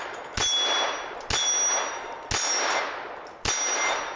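Ruger LCP II .22 LR pistol firing Winchester M22 rounds at an AR500 steel target, four shots about a second apart. Each shot is followed by a ringing clang from the steel plate that fades before the next. The rounds are cycling without a jam.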